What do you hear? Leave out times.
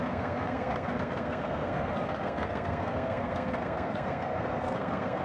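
Class 37 diesel locomotive running as it hauls a train of coaches past: a steady, loud engine roar mixed with wheel-on-rail noise.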